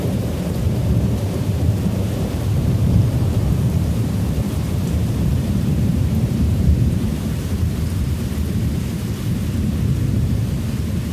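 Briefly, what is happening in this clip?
Near-continuous thunder rumbling during a heavy rainstorm.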